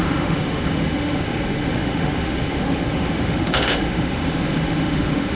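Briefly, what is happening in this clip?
Steady low mechanical hum in a kitchen.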